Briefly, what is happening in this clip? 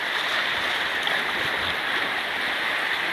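Rushing white water of a fast river heard from a tube raft riding the rapids, a steady roar that grows louder as the raft moves into rougher water.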